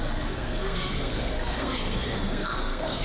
Xinying Station, Xinying District - Station Message Broadcast
At the station hall, Station broadcasting
Tainan City, Taiwan